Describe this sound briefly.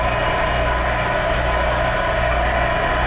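Handheld hair dryer running steadily, drying a child's hair.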